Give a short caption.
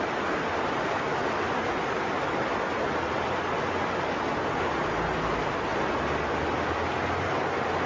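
Mountain river rushing over rapids: a steady, even rush of white water.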